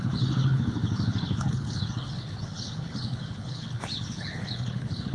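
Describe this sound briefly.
Many small birds chirping continuously in quick, overlapping chirps, over a steady low rumble.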